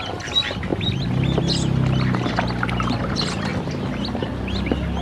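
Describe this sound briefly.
A group of ducklings peeping continuously, many short high falling peeps overlapping in quick succession.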